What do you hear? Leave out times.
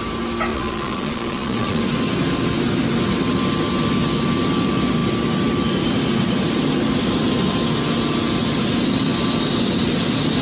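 Hydraulic metal baler running: a steady mechanical hum and hiss.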